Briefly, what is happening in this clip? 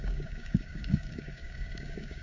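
Underwater ambience with scattered clicks and a steady faint hum.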